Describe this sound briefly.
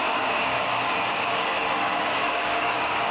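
HO scale model train running on the layout.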